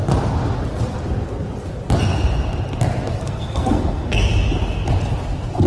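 Handball thuds and bounces on a sports-hall floor, with short sneaker squeaks between them. Near the end a much louder bang, echoing through the hall, as the ball is shot at the goal.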